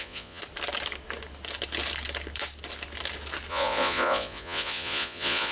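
Thin clear plastic bag crinkling and crackling in the hands as it is handled and pulled open to get at a pair of multimeter test leads, in irregular crackles.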